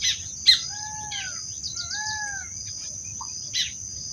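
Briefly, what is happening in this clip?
Baya weavers chirping.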